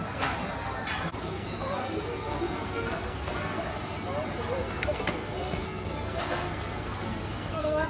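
Chatter of voices around a restaurant table over a steady low hum, with a few short metallic clinks from a ladle in a steel hot-pot.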